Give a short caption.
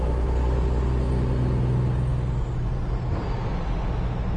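Semi truck's diesel engine pulling steadily, heard from inside the cab.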